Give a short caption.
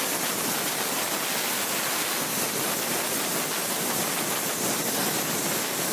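Narrow-gauge train on the move, a loud, steady running noise with hissing steam.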